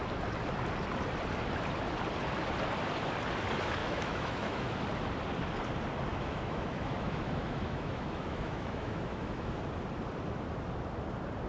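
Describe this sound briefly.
Ocean surf breaking and shallow seawater washing around a rock at the waterline.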